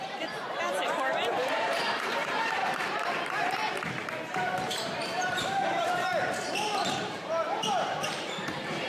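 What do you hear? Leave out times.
Basketball game in a gym: a ball bouncing on the hardwood court amid shouting voices from spectators and players, all echoing in the large hall.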